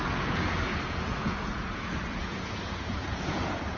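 Small waves washing against a concrete sea wall at high tide, a steady hiss of water, with wind rumbling on the microphone.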